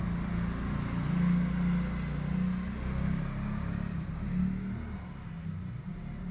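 A motor vehicle's engine running close by, loudest about one and a half seconds in and then fading away.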